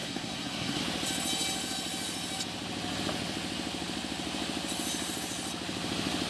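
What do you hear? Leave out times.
Sawmill band saw running steadily while mahogany boards are fed through it, the blade cutting wood, with the high cutting noise coming and going between passes.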